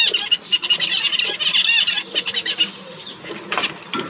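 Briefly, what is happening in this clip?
Zebra finches calling.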